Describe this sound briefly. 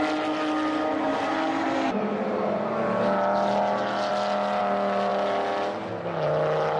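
Racing car engines at high revs as cars lap the circuit, a BMW M3 and a Dodge Viper among them. The pitch climbs and drops with throttle and gear changes. The sound breaks off abruptly several times as one pass gives way to the next.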